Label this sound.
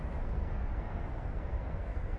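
wind noise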